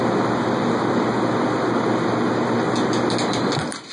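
Steady background hiss, then near the end a few light ticks and one sharp click as a golf club strikes a small practice golf ball on carpet.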